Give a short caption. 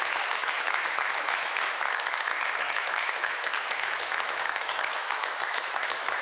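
Audience applauding, dense and steady clapping.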